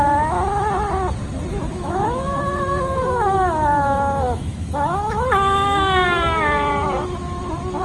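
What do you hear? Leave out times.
Kittens meowing.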